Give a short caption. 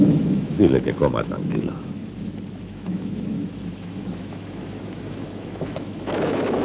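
Steady heavy rain with rolls of thunder.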